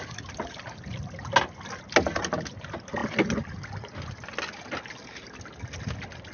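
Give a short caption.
Water splashing and streaming off a mesh fish trap as it is hauled out of the sea into a small boat.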